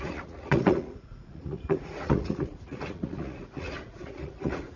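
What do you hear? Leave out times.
Hand tool worked back and forth along the edge of a wooden board.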